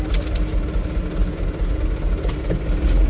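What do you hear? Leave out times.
Mitsubishi Canter truck's diesel engine running at idle, heard from inside the cab.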